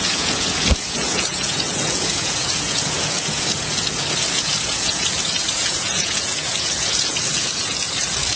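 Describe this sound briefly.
Heavy downpour of rain, a steady dense hiss.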